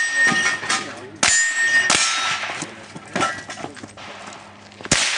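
GSG-5 .22 LR rifle fired in an uneven string of shots, with a gap of over a second near the middle. Steel targets ring with a clear tone after several of the hits.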